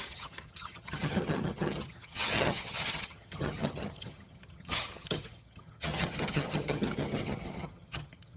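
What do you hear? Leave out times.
Knife blade cutting and scraping through thick, snow-like frost built up inside a freezer: irregular crunching and tearing, with several longer, louder stretches of crunch.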